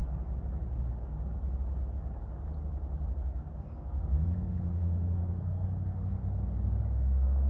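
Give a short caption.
Airplane flying overhead.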